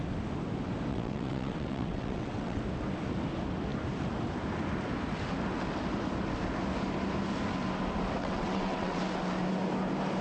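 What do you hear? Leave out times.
Outboard motors driving fast center-console boats through choppy water: a steady engine drone over the rush of spray and waves.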